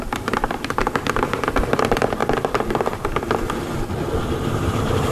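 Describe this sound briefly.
Long fingernails scratching, rubbing and tapping on a corrugated cardboard mailer box, close to the microphone.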